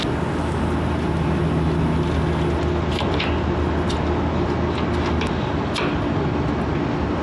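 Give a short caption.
A steady low machine hum runs throughout, with a few sharp metallic clicks and short hisses as new valve cores are fitted into an AC system's service ports.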